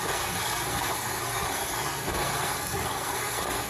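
Plush-toy stuffing machine's blower running steadily as it blows fluffy stuffing into a bear held at its nozzle.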